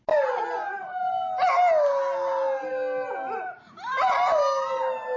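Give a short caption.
A dog howling with two children howling along with it, in several long overlapping howls that fall in pitch.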